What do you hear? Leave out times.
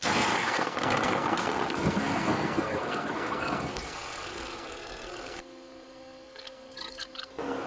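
Street and vehicle noise from amateur dashcam and phone footage.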